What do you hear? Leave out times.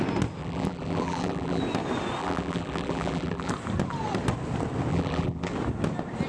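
Fireworks display: aerial shells bursting in a rapid, irregular string of sharp bangs over a steady din.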